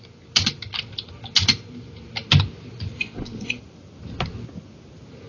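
Computer keyboard keys clicking in an irregular run of keystrokes, a dozen or so sharp taps that stop about a second before the end.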